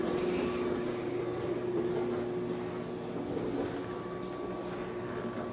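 A steady machine hum with a few faint, even-pitched tones in it, held at one level throughout.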